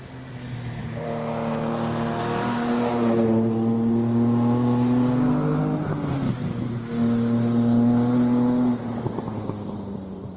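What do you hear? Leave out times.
Hillclimb racing car accelerating hard up the course past the microphone, its engine note climbing and growing louder.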